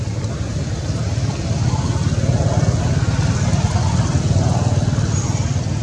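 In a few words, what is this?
vehicle engine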